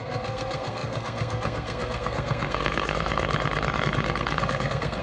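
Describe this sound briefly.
Brother PQ1500SL straight-stitch sewing machine running fast and steadily, stitching free-motion through a quilt sandwich.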